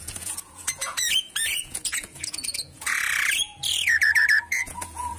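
Javan myna calling in a busy run of clicks, harsh squawks and short falling whistles, with a long rasping screech about halfway through; the owner takes it for a bird wanting to mate.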